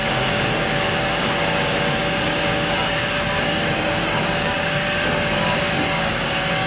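Honda CRX del Sol's electric Transtop roof mechanism running, lowering the roof panel into the trunk lid and closing the lid: a steady motor whine and hum, with a sharp click right at the start.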